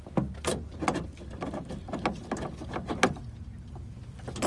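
Hand socket ratchet clicking in short irregular bursts as it drives the door panel's fasteners back in, with a quick cluster of clicks near the end.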